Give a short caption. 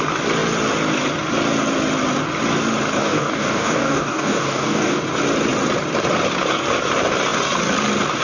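Large truck-mounted wood chipper running under load as it chips whole logs, a steady loud machine drone with a wavering engine note and dense irregular cracking and knocking from the wood going through.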